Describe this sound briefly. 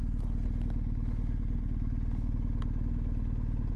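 BMW GS boxer-twin motorcycle engine running at road speed.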